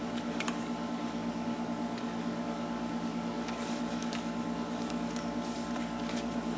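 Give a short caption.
Steady low electrical hum, with faint rustles and small clicks of hands handling paper and cord while tying a knot.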